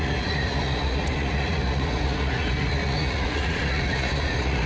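Empty coal cars rolling past close by, a steady, loud rumble and rattle of steel wheels on rail. The train is running back from the power plant unloaded.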